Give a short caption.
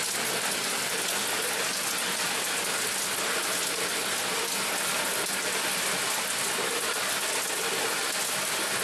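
Steady rain falling, a dense, unbroken patter of drops.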